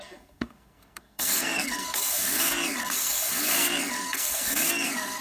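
Titan electric pressure washer: the pump motor stops early on, a click follows, then about a second and a half in the motor starts again with the hiss of the spray, its pitch rising and falling about once a second as it draws detergent from the bucket.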